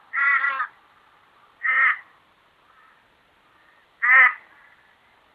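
Torresian crow calling, three caws spaced a second or two apart, the first longer and wavering.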